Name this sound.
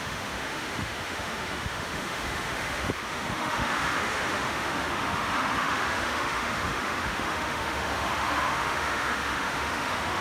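river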